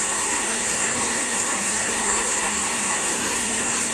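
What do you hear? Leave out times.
Handheld hair dryer blowing steadily on a dog's coat, its motor giving a faint steady whine under the rush of air.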